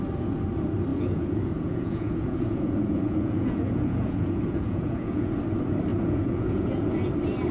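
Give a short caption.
Valmet-Strömberg MLNRV2 tram heard from inside the car as it runs along street track.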